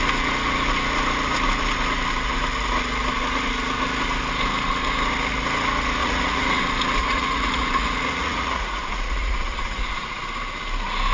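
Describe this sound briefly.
Dirt bike engine running steadily as the bike climbs a rocky jeep trail, with a few jolts from the rough ground.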